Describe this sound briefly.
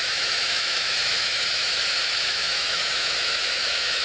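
Cabin noise of a single-engine propeller light aircraft on approach and landing: the engine and propeller run steadily under a heavy hiss of rushing air.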